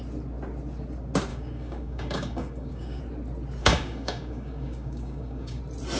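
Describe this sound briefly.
A few scattered sharp clicks and taps from kitchen utensils and containers being handled.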